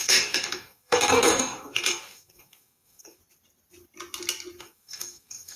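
Clicks and clatter of wires, wire nuts and metal parts being handled and pushed into an electric motor's wiring box, with a louder knock about a second in and scattered light clicks after.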